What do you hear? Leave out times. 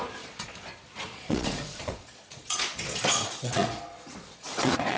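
Saw cutting through wood in long runs of quick strokes.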